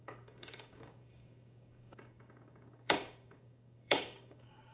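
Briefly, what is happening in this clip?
Torque wrench ratcheting on a lawn mower's blade mounting bolt: scattered short metallic clicks and ticks.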